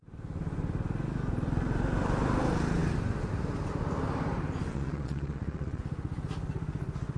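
Triumph Speed 400's single-cylinder engine running at low speed in traffic, with a steady even exhaust pulse. It is louder for a couple of seconds about two seconds in, then settles back.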